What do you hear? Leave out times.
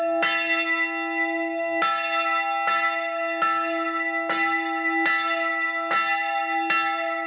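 A 160 kg bronze church bell tuned to E (e2), cast by the Dytrych foundry and swung by an electric linear-motor drive, ringing in full swing.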